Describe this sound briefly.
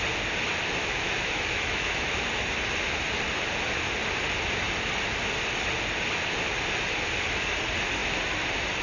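Water from a large fountain pouring heavily out of square concrete spouts and splashing into the pool below: a steady, unbroken rush.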